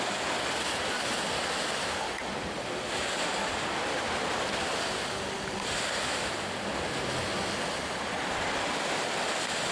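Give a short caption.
Waves breaking on a shore.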